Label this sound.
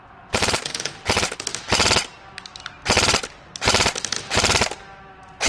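airsoft rifle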